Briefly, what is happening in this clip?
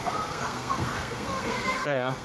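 Background chatter of children and adults at a busy pool.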